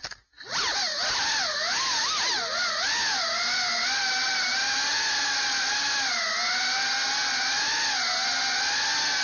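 A quadcopter's brushless motors and ducted propellers whining, picked up close by the onboard camera, on a GEPRC CineLog 35 cinewhoop. The whine cuts out almost completely for about half a second at the start as the throttle is chopped, then the motors spin back up and the pitch rises and falls with the throttle.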